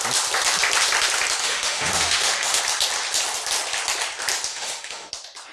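Audience applauding, a dense spread of many claps that dies away near the end.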